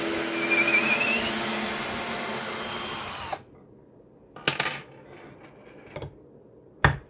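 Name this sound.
cordless drill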